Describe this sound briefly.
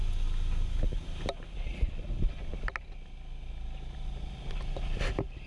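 Sailboat's auxiliary engine running steadily under motor in a calm, a low even rumble.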